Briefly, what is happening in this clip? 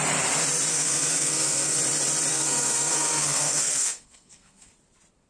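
Power tools cutting and boring into a wooden board: an electric jigsaw sawing.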